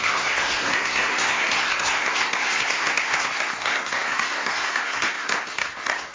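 Audience applauding: dense clapping that holds steady, then thins out and fades near the end.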